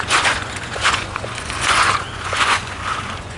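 Footsteps on loose creek-bed gravel, a step about every three-quarters of a second, faint.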